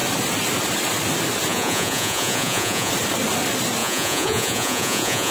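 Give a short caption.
Heavy rain and rushing floodwater: a steady, even hiss of water.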